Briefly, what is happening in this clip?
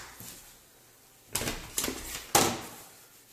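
Handling knocks on a work table.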